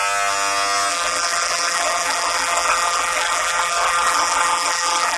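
Small electric hair clipper running steadily, a constant motor hum while it trims the hair at the sides of the head.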